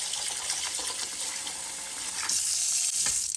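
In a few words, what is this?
water tap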